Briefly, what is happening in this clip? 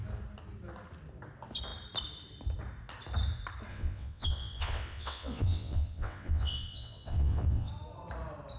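Table tennis rallies: the plastic ball clicking sharply off bats and table in quick runs, each hit with a short ping, with pauses between points.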